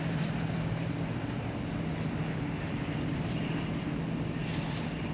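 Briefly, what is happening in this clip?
Diesel-electric yard locomotive running past with its slug.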